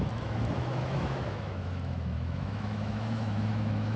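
Suzuki Vitara 4x4's engine running steadily under load as it drives slowly through snow, with a steady rushing noise alongside. The engine note shifts a little about halfway through.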